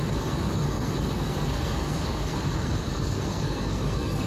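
Steady low rumble of a car driving along, heard from inside the cabin: tyre and engine noise with no distinct events.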